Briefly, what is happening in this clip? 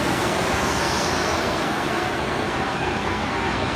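Several go-karts running laps on an indoor track, the pitch of their motors rising and falling as they speed up and pass.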